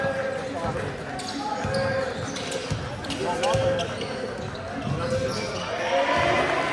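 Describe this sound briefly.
Basketball dribbling and bouncing on a hardwood gym floor during play, over continuous chatter and calls from players and spectators, echoing in a large gym.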